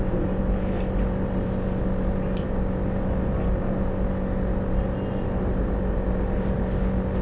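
Steady background hum with a low rumble underneath, unchanging throughout.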